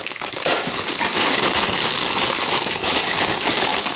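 Clear plastic wrapping crinkling as hands pull it open around a VR headset, with one sharp snap under a second in.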